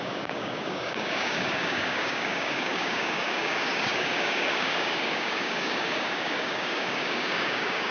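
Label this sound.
river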